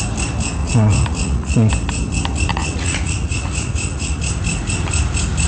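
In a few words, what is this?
cricket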